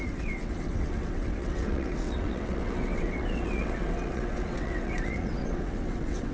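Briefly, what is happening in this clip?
Faber-Castell Polychromos colored pencil scratching across coloring-book paper in steady shading strokes.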